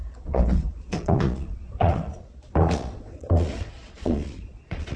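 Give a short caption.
Footsteps on a hardwood floor.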